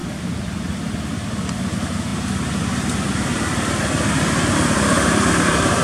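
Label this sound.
engine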